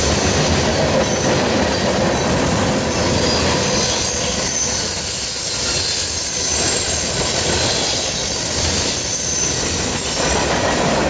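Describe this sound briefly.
CSX mixed freight train's cars rolling past at speed: a steady rumble of steel wheels on rail with a high-pitched, wavering wheel squeal and clicking from the wheels over the rail joints.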